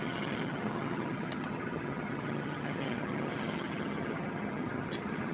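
A boat's engine running steadily, a low even hum, with wind noise on the microphone. Two faint clicks come about a second in and again near the end.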